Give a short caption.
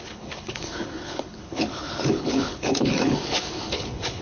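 Metal car suspension parts being handled by hand at a front wheel hub: scattered clicks, knocks and rubbing of metal on metal, with a couple of sharper knocks.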